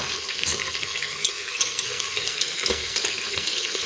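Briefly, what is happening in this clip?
Beef pieces sizzling and crackling steadily as they fry in hot oil in an aluminium pressure cooker.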